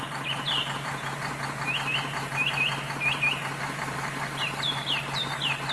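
Truck engine running steadily, with birds chirping in short, repeated glides over it.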